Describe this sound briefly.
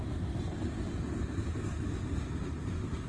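Freight cars of a long mixed train, tank cars and hopper cars, rolling past: a steady low rumble of steel wheels on the rails.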